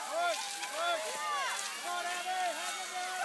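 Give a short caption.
Several spectators shouting and cheering at once, many voices overlapping. Beneath them is the scrape and clatter of skis and poles on snow as a big pack of skate skiers passes close by, with scattered sharp clicks.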